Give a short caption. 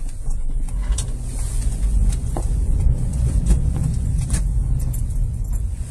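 Hyundai i30's 1.4-litre four-cylinder petrol engine and road noise heard from inside the cabin while driving.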